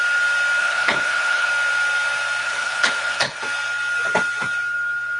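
Embossing heat tool running: a steady high whine over a rush of air. A few light knocks come from handling, and the tool cuts off right at the end.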